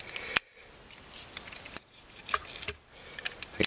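Hard plastic parts of a Voyager-class Transformers Optimus Prime action figure clicking as they are tabbed and snapped into place during transformation: several sharp clicks, the loudest about half a second in.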